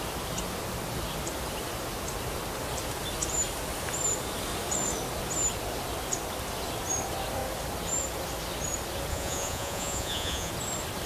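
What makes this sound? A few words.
songbird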